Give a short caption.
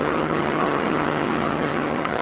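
Diesel engine of a Hydrema MX14 mobile excavator running steadily, with people talking around it.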